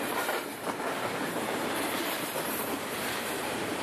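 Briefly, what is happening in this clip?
Double-stack container freight train rolling past, its wheels running steadily on the rails.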